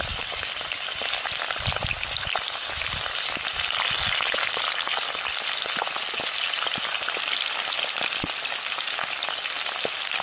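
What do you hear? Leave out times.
Loaches coated in potato starch deep-frying in a wok of hot oil, their first fry: a steady sizzle with dense crackling and many small pops.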